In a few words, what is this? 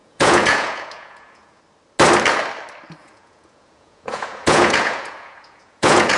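carbine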